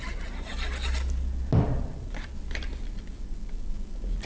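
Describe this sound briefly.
Paper rustling and rubbing as a glued square of pattern paper is placed and pressed onto a paper box.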